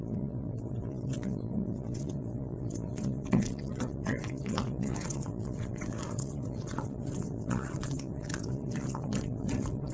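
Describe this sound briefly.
Hands squeezing and turning chicken pieces in a wet flour-and-egg batter in a bowl: irregular wet squelching with small clicks and taps against the bowl.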